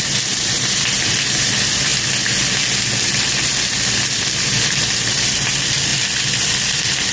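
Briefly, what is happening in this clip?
Bone-in beef rib pieces searing in hot oil in a frying pan: a steady sizzle with a few faint ticks scattered through.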